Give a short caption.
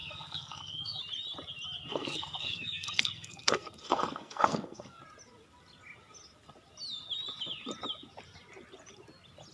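Small birds chirping in quick twittering bursts, with water splashing and sloshing now and then as a bamboo pole pushes a banana-trunk raft through floodwater.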